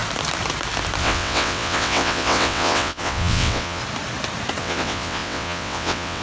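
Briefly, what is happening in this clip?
Steady rain falling on a camping tarp and the forest around it.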